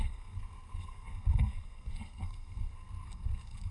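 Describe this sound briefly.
Water sloshing and lapping against a moving kayak's hull under a low, uneven rumble.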